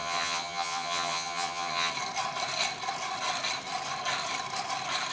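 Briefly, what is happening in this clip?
Green coffee beans rattling and sliding inside a handheld Irijouzu ceramic roaster shaken steadily back and forth over a gas flame, early in the roast before first crack. A steady hiss runs underneath.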